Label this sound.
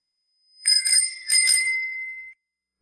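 bell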